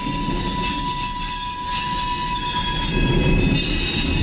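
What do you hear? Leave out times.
Coal train's open-top cars rolling slowly past with a steady low rumble and continuous high-pitched wheel squeal. Several squealing tones at different pitches start and stop across each other.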